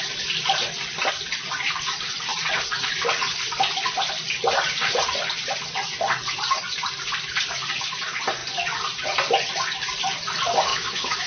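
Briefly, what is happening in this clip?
Water running in a thin sheet over rock: a steady splashing trickle with many small, bright plops throughout.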